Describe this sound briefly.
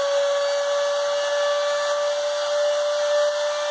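Makita trim router on a CNC machine running with a steady high whine while its bit routes out letters in a wooden board.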